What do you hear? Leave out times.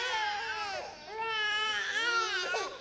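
A baby crying.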